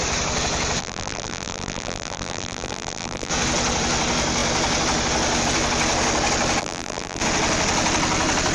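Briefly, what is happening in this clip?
Greaves 17.2 hp diesel engine of a mini rice combine harvester running steadily under load while it harvests, getting gradually louder.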